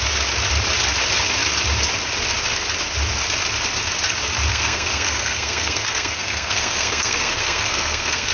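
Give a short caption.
Steady rain falling, with a deep low rumble swelling and fading underneath it.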